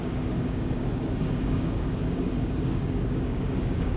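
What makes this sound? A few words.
car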